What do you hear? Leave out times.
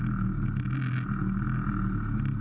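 Vintage Vespa scooter's two-stroke engine running steadily up close.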